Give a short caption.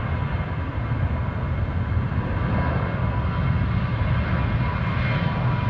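Jet airliner engines running loud: a deep rumble under a steady whine.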